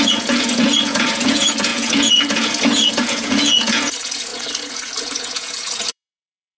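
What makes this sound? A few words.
water pump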